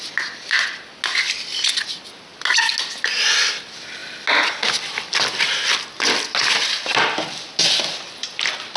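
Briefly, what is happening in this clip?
Sculptamold being mixed with water and paint in a plastic bucket: irregular scrapes, taps and clinks of a small metal scoop against the bucket.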